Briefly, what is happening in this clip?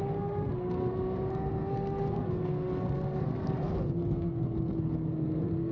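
Inline-four superbike engine running on the road.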